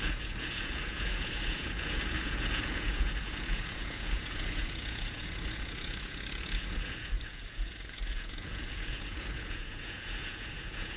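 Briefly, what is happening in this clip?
BMW R1200GS Adventure's boxer-twin engine running at a steady riding pace on a gravel track, under wind rushing over the helmet-mounted microphone.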